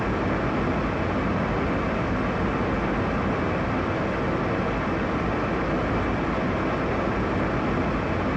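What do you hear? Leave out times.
Jet airliner cabin noise: a steady, unbroken rush of air and engine drone, strongest in the low range, with no changes or distinct events.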